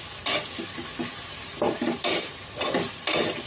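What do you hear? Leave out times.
A spatula scrapes and knocks against a metal pot, stirring onions, green chillies and curry leaves that are sautéing with a faint sizzle.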